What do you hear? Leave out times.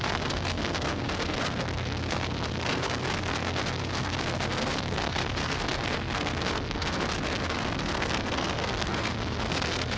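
Motorcycle riding at a steady speed: the engine runs evenly under wind rushing over the microphone, loud and unbroken.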